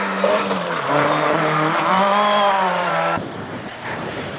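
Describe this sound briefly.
Rally car engine revving hard through corners, its pitch climbing and dropping with throttle and gear changes, with some tyre and gravel noise; the sound breaks off abruptly a few times where separate passes are joined.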